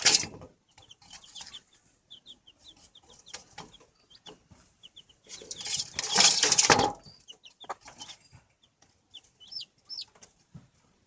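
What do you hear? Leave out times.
A domestic hen with her young chicks: quiet, high chick peeping repeated all through, with hen clucking.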